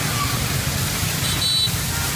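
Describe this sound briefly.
Roadside street ambience: a steady low rumble of passing traffic.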